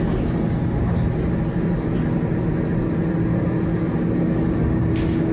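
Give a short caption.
Otis hydraulic elevator running between floors: a steady hum with a constant low tone.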